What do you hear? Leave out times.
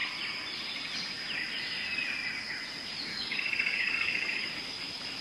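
Chorus of bird calls, short chirps and downward-sliding whistles, over a steady high insect drone.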